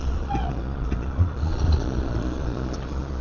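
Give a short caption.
Mercedes-Benz OC500LE bus in motion: a steady low engine and road rumble with frequent small rattles and clicks.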